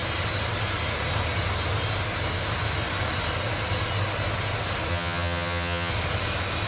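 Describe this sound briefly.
Artificial rain rig spraying water over test insulators in a high-voltage laboratory.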